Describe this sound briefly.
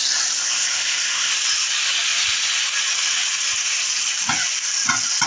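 Shrimp, onion and chicken sizzling in a hot cast iron skillet.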